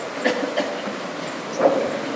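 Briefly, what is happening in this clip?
Steady low murmur of a seated audience in a lecture hall during the changeover at the podium, with a couple of faint voices later on.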